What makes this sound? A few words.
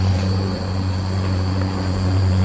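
model steam engine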